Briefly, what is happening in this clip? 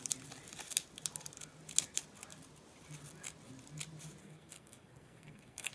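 Small spring-loaded snips cutting paper-backed fabric: faint, irregular snips, often in quick clusters, with rustling of the fabric and backing paper as it is handled.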